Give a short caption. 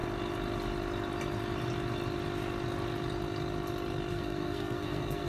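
Aquarium air pump humming steadily, with water bubbling in a goldfish bowl where air rises from the airline tube.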